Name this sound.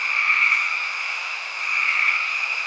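night chorus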